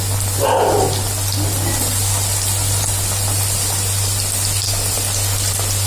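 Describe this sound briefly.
Battered chicken pieces deep-frying in hot oil, a steady sizzle.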